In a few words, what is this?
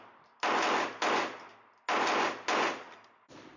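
pistol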